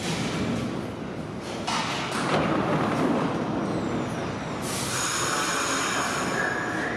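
R68 subway train coming to a stop at the platform, with its sliding doors opening about two and a half seconds in, followed by a steady hiss with a high whine from the standing train.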